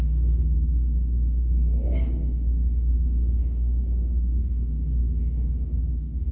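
Steady low hum, with one short, sharp sound about two seconds in.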